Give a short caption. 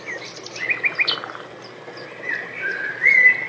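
A songbird singing.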